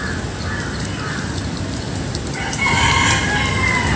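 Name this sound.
chicken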